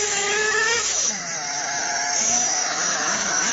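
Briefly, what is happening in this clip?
Nitro RC monster truck engines, small glow-fuel two-strokes, revving as the trucks drive.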